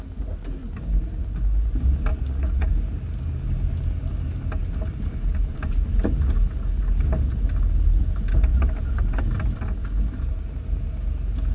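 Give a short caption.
Jeep crawling slowly over a rutted off-road trail: a steady low engine and drivetrain rumble, with frequent short rattles and knocks from the body and suspension as it works over the ruts.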